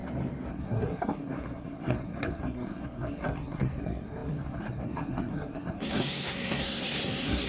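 Siemens front-loading washing machine tumbling wet laundry in its drum: low rumbling with water sloshing and small knocks as the load falls. About five and a half seconds in, a steady hiss of running water starts.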